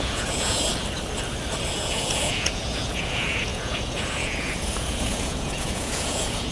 Hawaiian Islands, USA - Bonin Petrel Soundscape
Sand Island ... Midway Atoll ... On the path to the All Hands Club ... Sand Island ... Midway Atoll ... recorded in the dark ... open lavalier mics ... calls and flight calls of Bonin Petrel ... calls and bill claps from Laysan Albatross ... white tern calls ... cricket ticking away the seconds ... generators kicking in and out in the background ...